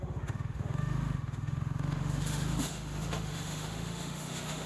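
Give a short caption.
Side-by-side utility vehicle's engine running with an even throb.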